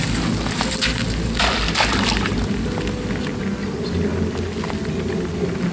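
Crawfish traps tossed into a shallow creek, splashing into the water about a second and a half to two seconds in, over a low steady outdoor background.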